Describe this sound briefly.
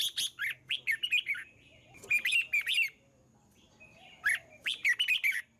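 Red-whiskered bulbul singing.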